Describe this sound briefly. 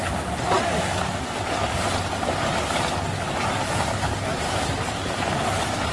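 Motor of a roller ice-cream machine running steadily, turning its large frozen drum.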